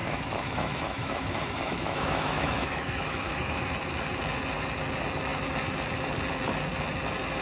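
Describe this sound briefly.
Stone crusher machinery running: a steady mechanical din with a fine rhythmic pulse and a steady hum under it.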